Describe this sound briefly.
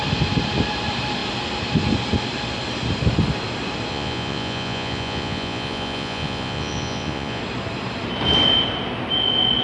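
CSR Zhuzhou LRT train braking into a platform.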